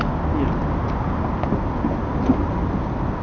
Berlin: Vermessungspunkt Friedelstraße / Maybachufer - Klangvermessung Kreuzkölln ::: 06.09.2010 ::: 00:47